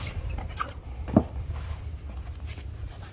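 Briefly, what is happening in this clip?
Cardboard packaging being opened and handled, with scattered taps and knocks.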